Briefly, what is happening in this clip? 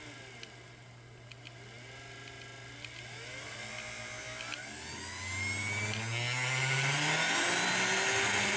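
Singer Model 237 sewing machine motor run from its Mercury carbon-pile foot pedal, after a quick run of clicks. It speeds up and slows down.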